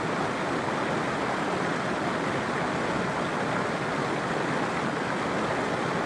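Waterfall water rushing steadily, an even, unbroken hiss with no separate splashes.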